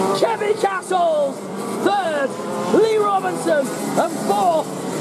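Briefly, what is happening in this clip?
Several 125cc two-stroke TAG kart engines running on track.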